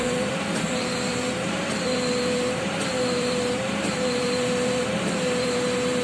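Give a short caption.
Mahindra EarthMaster VX backhoe loader running, heard from inside its cab.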